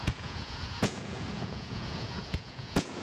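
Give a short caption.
Fireworks display: aerial shells bursting with about ten sharp bangs at irregular intervals, some in quick pairs, over a steady background noise.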